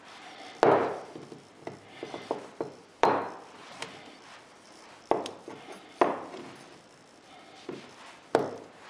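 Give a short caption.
Steel milling-machine strap clamps, with their bolts and nuts, being handled and set down on a wooden workbench: a series of sharp knocks and clunks.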